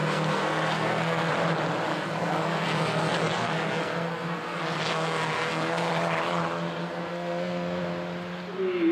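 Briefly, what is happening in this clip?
Škoda Octavia Cup race cars running past in a pack at high revs, several engines overlapping and growing louder as they approach.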